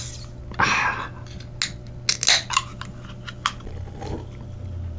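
Soda can just cracked open, its fizz hissing and fading in the first half-second, with a short burst of fizz about a second in. Then a few sharp clicks and gulps come from sipping and swallowing from the can, the loudest about halfway through.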